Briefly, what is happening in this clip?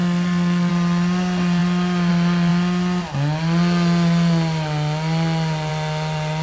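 Gasoline chainsaw cutting deep into a large trembesi log, running at high revs with its pitch repeatedly dipping and recovering as the bar loads and frees in the cut.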